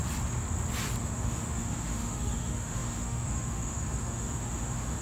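Steady high-pitched insect chorus, with a low rumble on the microphone underneath and a single click about a second in.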